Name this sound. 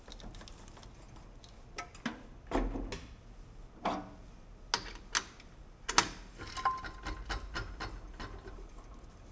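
clicks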